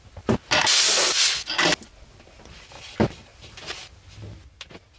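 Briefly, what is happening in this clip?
Hands working on a bare wooden snare drum shell.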